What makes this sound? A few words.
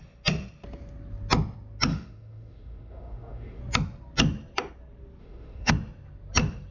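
caulking iron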